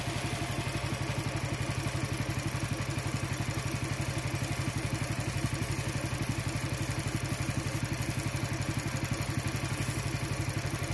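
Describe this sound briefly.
Air compressor's small engine running steadily with a fast, even chug while it feeds a paint spray gun.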